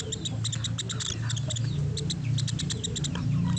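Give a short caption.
Pelatuk beras woodpecker calling: fast runs of short, sharp, high notes in repeated bursts.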